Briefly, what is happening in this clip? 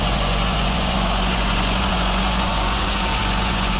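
Lamborghini 874-90T tractor's diesel engine running steadily under load as it pulls a plough through wet, muddy soil.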